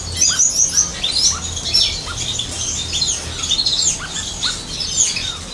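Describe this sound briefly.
Small aviary finches chirping and twittering.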